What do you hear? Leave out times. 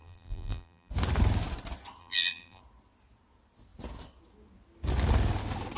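A canary's wings flapping in three bursts of short flight.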